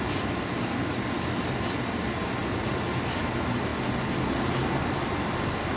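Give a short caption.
Pencil drawing short strokes on paper: faint, irregular scratching, repeated many times, over a steady low hum.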